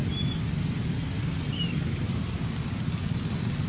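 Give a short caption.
Motorcycle engine running steadily, a continuous low hum, with a few faint short chirps high above it.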